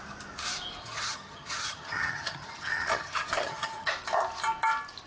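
Crows cawing again and again, with a few sharp knocks and clatters of kitchen handling in between.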